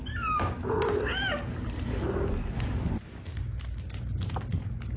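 A kitten mewing twice in the first second and a half: a high call that falls in pitch, then a short call that rises and falls. Only faint ticks follow.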